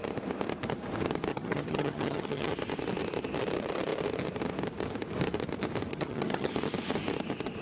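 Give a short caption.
Dense, continuous barrage of aerial firework shells bursting and crackling, with a few short falling whistles over the top.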